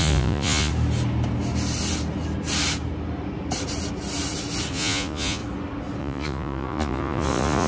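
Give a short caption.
Abrasive rasping on the steel of a knife blank being shaped.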